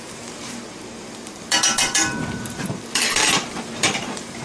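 Clinking and clattering of kitchen utensils and dishes: a quick burst about two seconds in with a brief ring, another about a second later, and a fainter clink near the end.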